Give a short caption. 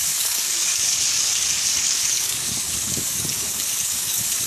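Heavy rain falling steadily, an even, dense hiss.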